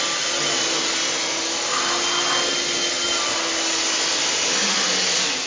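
Handheld vacuum cleaner running steadily with a constant motor hum as it is drawn over a pug's coat, then winding down just before the end.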